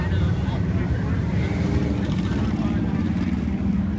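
Several motorcycle engines rumbling as bikes ride along a crowded street, one engine note climbing briefly around the middle, with voices of the crowd mixed in.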